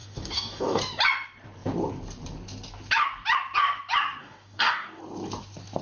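Small terriers barking in play, in short sharp barks that come in clusters, with a quick run of about four barks near the middle.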